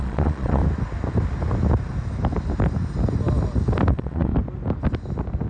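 Wind buffeting the microphone of a phone filming from a moving car, a loud, irregular low rumble, with road traffic noise underneath.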